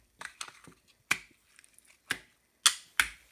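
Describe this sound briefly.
Slime being squeezed and pressed by hand on a countertop, making sharp clicking pops as trapped air snaps out, in quick runs of several clicks with pauses between.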